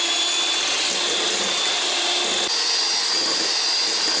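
Electric hand mixer beating eggs in a stainless steel bowl: a steady motor whine over the whir of the beaters, its pitch stepping up abruptly a little past halfway through.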